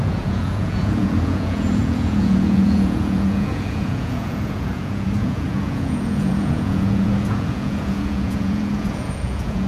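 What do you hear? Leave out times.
Busy city road traffic: motor vehicles running on a nearby road, giving a steady low engine drone.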